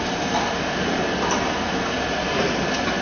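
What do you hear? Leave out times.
Steady background noise of a busy hall.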